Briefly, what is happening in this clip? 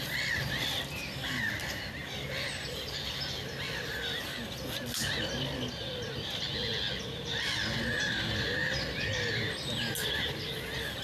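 Birds singing and calling over faint outdoor background noise.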